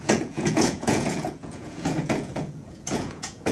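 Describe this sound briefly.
Irregular hollow plastic knocks and clatters of a toddler's ride-on roller-coaster car being pushed and set onto its plastic track.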